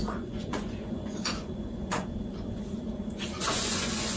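Rustling of hair and clothing as a woman adjusts her hair. There are a few light clicks early on, then a longer rustle about three and a half seconds in, over a steady low hum.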